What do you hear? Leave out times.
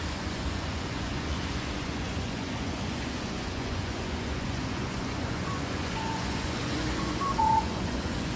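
City street traffic: a steady rush of passing vehicles.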